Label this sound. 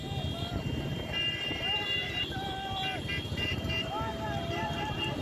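traffic and crowd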